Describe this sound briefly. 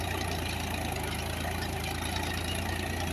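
Indofarm 3048DI tractor's diesel engine running steadily under load as it pulls a nine-tine cultivator through the soil.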